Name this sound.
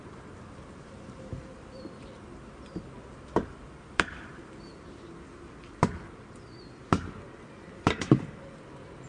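knocks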